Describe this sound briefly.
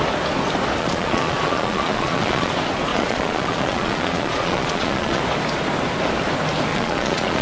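Steady rain falling on leafy foliage, an even hiss with many individual drops ticking close by.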